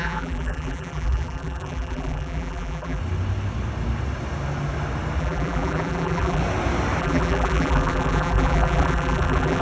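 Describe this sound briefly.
Street traffic with a steady low rumble.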